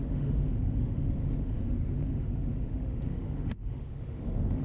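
Storm-force wind gusts buffeting a car, heard from inside the cabin as a steady low rumble.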